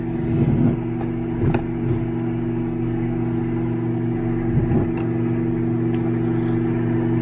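Microwave oven running with a steady hum while it heats lure plastic, with a few faint knocks. Near the end the hum cuts off suddenly with a sharp click.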